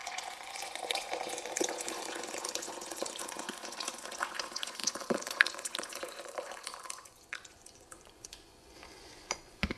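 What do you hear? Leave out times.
Water just heated to 90 °C in a 0.4 L portable electric kettle poured in a steady stream into a glass Pyrex measuring jug.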